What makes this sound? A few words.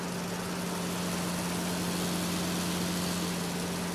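harvester engine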